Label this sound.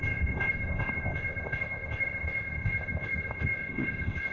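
level crossing bell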